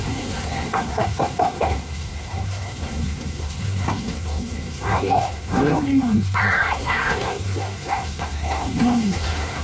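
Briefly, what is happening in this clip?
Chopped seasoning frying in a pan on a gas stove, a steady sizzle that starts as it goes into the hot pan.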